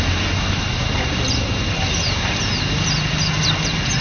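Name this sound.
white-eye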